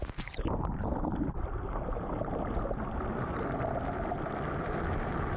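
Breaking surf splashing over a microphone at the waterline for about a second, then the muffled rush and churn of turbulent water and bubbles as it goes under the white water.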